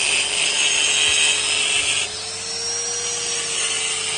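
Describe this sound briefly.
Electric grinder running steadily on steel, with a harsh grinding hiss that strengthens and eases over several passes. The motor's hum sags a little in pitch as the blade is pressed to it.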